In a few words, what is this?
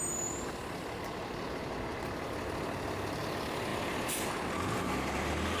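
heavy vehicle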